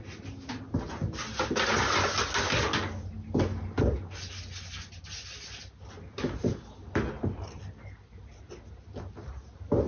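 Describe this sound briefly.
Charcoal scratching and rubbing on drawing paper in short, irregular strokes.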